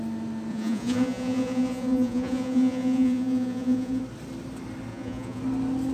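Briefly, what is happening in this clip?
Excavator engine and hydraulics running under load, heard from inside the operator's cab.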